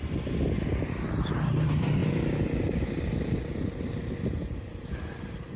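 Wind buffeting the phone's microphone in gusts, a rough, uneven low rumble.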